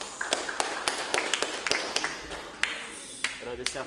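Hands slapping together in quick, irregular high-fives and claps as a line of people exchange hand slaps, with voices in the background.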